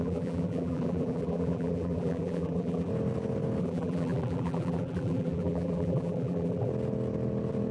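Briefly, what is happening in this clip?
Yamaha R7's parallel-twin engine running through a Toce full-system exhaust while the bike is ridden at a steady cruise. Its note sinks slowly.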